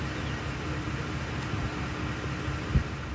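Low, steady rumble of a vehicle heard from inside its cab, with a faint hum and one brief soft knock a little after two and a half seconds in.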